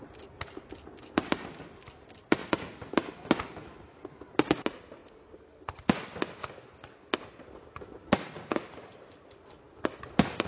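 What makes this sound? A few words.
fireworks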